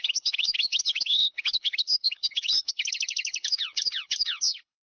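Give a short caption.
European goldfinch singing.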